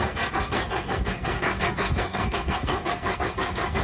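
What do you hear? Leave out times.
Steam locomotive working hard under way.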